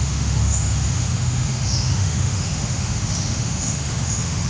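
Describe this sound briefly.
Forest ambience: a steady low rumble under a steady high insect-like hum.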